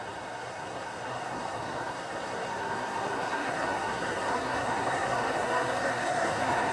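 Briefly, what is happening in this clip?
Drill press running steadily with a whine at several fixed pitches while the bit cuts a hole in a metal disc.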